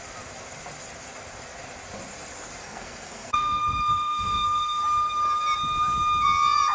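Narrow-gauge steam locomotive's whistle sounding one long blast of about four seconds, starting suddenly about three seconds in and cutting off sharply, over a steady background hiss.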